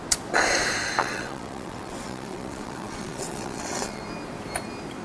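Mukbang eating sounds: a small click, then a short noisy rush from the mouth lasting about a second, then quiet chewing with a few faint clicks of chopsticks.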